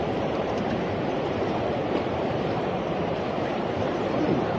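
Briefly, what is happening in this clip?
River water rushing steadily.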